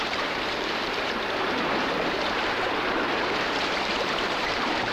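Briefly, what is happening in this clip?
Steady rushing and splashing of sea water, as under small boats under way.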